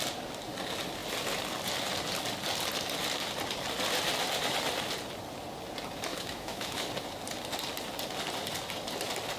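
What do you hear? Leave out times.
Plastic snack packaging handled close by: a potato-chip bag and a clear plastic wrapper crinkling and rustling, with scattered sharp clicks.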